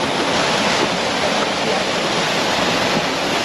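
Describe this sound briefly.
Small waterfall splashing into a pool: a loud, steady rush of falling water heard up close.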